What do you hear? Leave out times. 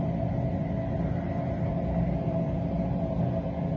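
Steady mechanical hum over a low rumble.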